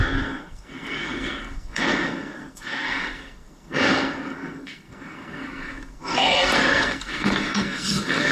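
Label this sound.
breathing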